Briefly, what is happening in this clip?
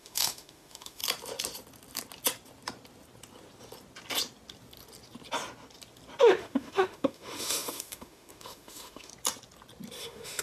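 Crayfish shells being cracked and peeled by hand, with chewing, heard close up as a string of short crunches and crackles.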